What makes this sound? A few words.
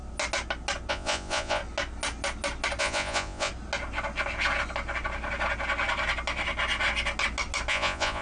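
coin scraping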